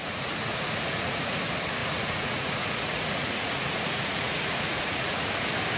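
Steady, loud rush of floodwater pouring over a concrete dam spillway swollen by typhoon rains. It cuts in abruptly right at the start.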